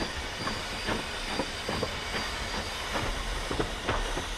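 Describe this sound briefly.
Kitson-built steam tank locomotive working a train.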